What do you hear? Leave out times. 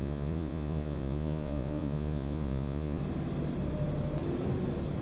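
Volvo B7LA engine and its loud, hoover-like cooling fan heard inside a Wright StreetCar articulated bus.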